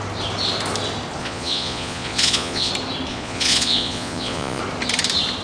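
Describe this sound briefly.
Ratchet wrench clicking in short strokes as a tight spark plug, sprayed with WD-40, is worked out of a Toyota 2JZ engine.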